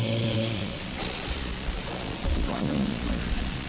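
Handheld microphone handling noise: a low rumble with a few dull thumps as the microphone is lowered and set down on a table.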